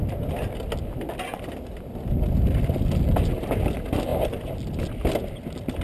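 Mountain bike rolling fast down a dry dirt singletrack: a steady rumble of tyres on dirt and wind on the helmet-mounted microphone, with a few sharp knocks and rattles from the bike over rocks and bumps.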